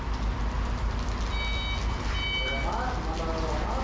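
Steady rain falling on the yard and vehicles, with a reversing truck's back-up alarm beeping twice near the middle over a low engine hum.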